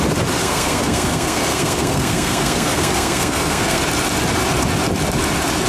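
Steady low rumble of a fishing trawler's engine and deck machinery, mixed with wind buffeting the microphone.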